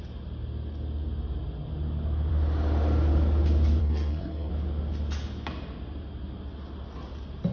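A low mechanical rumble swells over a few seconds and then eases off, with a sharp click about five seconds in and a knock near the end.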